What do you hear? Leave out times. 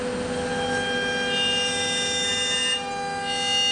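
CNC router spindle spinning up with a rising whine.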